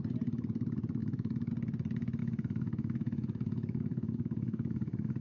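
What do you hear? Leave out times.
An engine running steadily with a constant low drone, holding the same pitch and level throughout.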